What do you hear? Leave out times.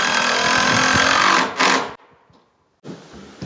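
Knocks and thumps.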